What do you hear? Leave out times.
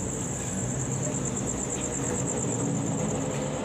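Crickets trilling steadily, a continuous high pulsing chirr.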